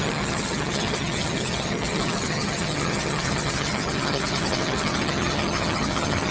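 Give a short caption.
Engine of a motor-driven disinfectant sprayer running steadily, with the hiss of spray from the hose.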